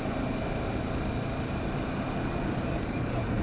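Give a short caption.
Kawasaki Vulcan S 650's parallel-twin engine accelerating.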